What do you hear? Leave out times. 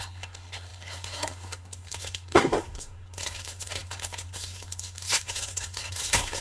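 Foil card-pack wrappers crinkling and tearing as packs are opened and the cards handled, in irregular rustles.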